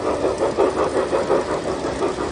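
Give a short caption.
G-scale model train running past on its track.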